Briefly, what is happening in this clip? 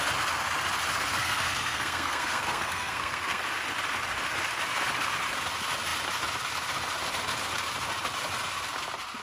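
Homemade trommel soil sifter running.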